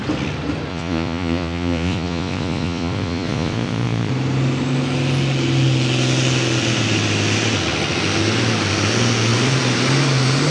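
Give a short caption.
Turbocharged diesel engine of an Altered Farm pulling tractor (466 cubic inch, A pump) running hard during a pull.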